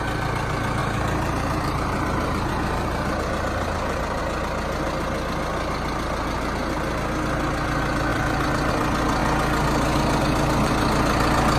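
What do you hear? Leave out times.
New Holland T6.160 tractor's diesel engine idling steadily.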